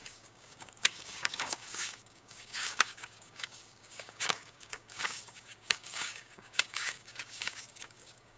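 Paper pages of a spiral-bound sketchbook being turned and handled: a run of irregular, crisp paper rustles and flaps.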